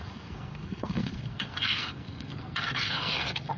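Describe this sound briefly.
Pork liver with green peppers and cauliflower stir-frying in a large wok over a wood fire.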